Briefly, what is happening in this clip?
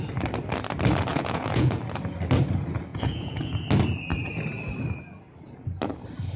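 Aerial fireworks shells bursting in an irregular rapid series of sharp bangs, about a dozen in all.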